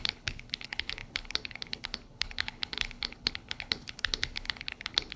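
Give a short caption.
Continuous typing on a CIY GAS67 gasket-mounted keyboard with lubed KTT Kang White linear switches, a polycarbonate plate with silicone foam dampening, and GMK cherry-profile ABS keycaps. The keystrokes come as a dense, steady run of clacks with a few brief pauses.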